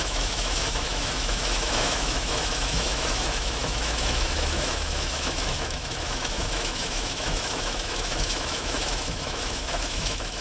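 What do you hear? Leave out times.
Heavy rain pelting a car's roof and windshield, heard from inside the cabin over the steady low rumble of the engine and tyres on the wet road.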